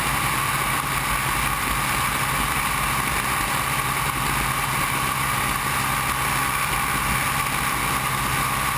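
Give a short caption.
Open-cockpit biplane's engine running steadily in flight, with the airstream rushing past.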